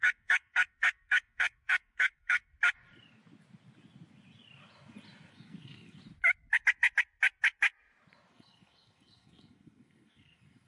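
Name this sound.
turkey call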